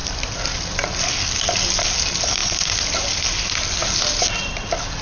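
A tempering of mustard seeds, cumin, chana dal, peanuts, cashews, chillies, curry leaves and chopped ginger sizzling in hot ghee in a non-stick kadai, stirred with a spatula, with scattered clicks from the spatula and popping seeds.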